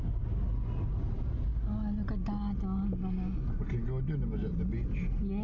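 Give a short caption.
Cabin noise inside a moving car: a loud, steady low rumble of road and engine noise.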